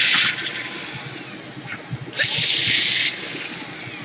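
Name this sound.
cordless drill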